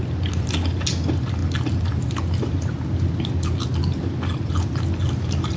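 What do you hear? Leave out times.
Close-miked chewing, smacking and biting of a person eating seafood-boil crab, with scattered sharp clicks and crackles over a steady low hum.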